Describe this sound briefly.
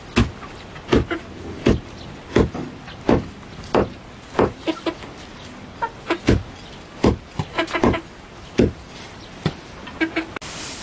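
A knife chopping a heap of fresh greens against a wooden block, sharp strikes in quick runs with pauses between. Hens cluck softly among the strikes.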